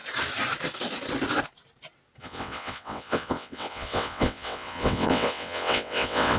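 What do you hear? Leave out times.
Watch-strap packaging being opened and handled: plastic and cardboard rustling and tearing in long stretches, with scattered clicks and taps.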